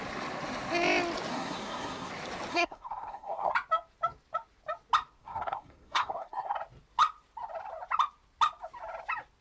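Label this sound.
animal calls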